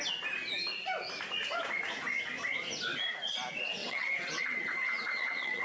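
White-rumped shama (murai batu) singing a varied run of whistled notes, sliding up and down. About three and a half seconds in it breaks into a quick string of repeated notes.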